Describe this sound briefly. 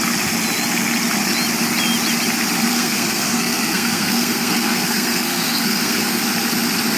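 Pond fountain spraying: a steady rush of falling water with a low steady hum underneath, and a few faint high chirps.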